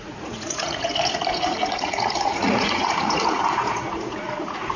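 Milk tea pouring from a cocktail shaker into a plastic cup: a steady stream of liquid splashing as the cup fills, with scattered small clicks.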